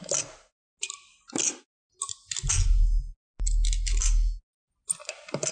Elevator Sounds - Button Clicks
Elevator buttons being pressed, small assortment